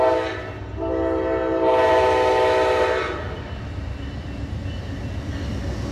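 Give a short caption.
Amtrak passenger train sounding its horn.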